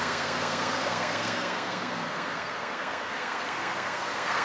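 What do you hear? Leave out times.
The rear locomotive of a coal train, a BNSF ES44AC pushing as distributed power, passes and its steady rumble fades away, mixed with road traffic.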